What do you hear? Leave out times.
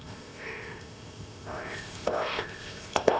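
Homemade pasta being tossed with tongs in a frying pan of hot olive oil and garlic: the oil sizzles steadily.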